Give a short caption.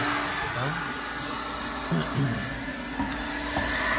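Electric heat gun blowing hot air onto the frozen float valve and pipe of a cattle drinking trough to thaw it.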